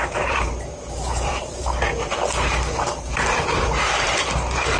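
Baked calzone crust of a Pizza Hut P'Zone crackling and tearing as it is pulled apart by hand, close to the microphone. The crackles come scattered at first and grow louder and denser in the last couple of seconds.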